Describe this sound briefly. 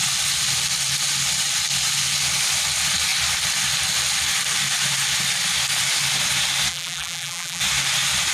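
Grated onion and ground-meat kefta sizzling in melted butter in a frying pan, a steady frying hiss.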